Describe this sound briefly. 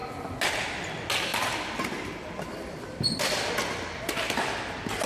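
Badminton rally.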